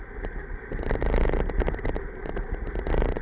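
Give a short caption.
E-bike ridden over a gravel campsite path, heard from a camera on the bike: a steady rumble of wind and tyres with a faint steady whine, and frequent clicks and knocks as the bike bumps and rattles.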